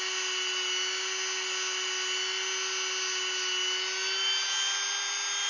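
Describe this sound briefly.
Handheld high-speed rotary tool fitted with a polishing wheel, running with a steady high whine while it polishes a hammered metal spoon-lure blank.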